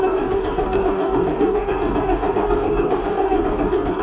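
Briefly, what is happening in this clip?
Paccar six-cylinder diesel engine being cranked over by its starter motor without running, for a cranking pressure test.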